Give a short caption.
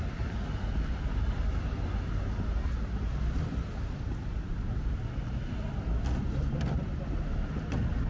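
Street ambience: a steady low rumble of road traffic.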